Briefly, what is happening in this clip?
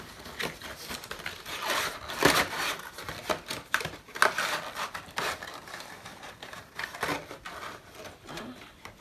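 Small cardboard toy box being worked open by hand.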